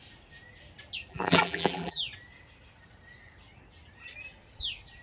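Tranquilliser dart gun fired once: a single sharp crack, followed a moment later by a fainter click.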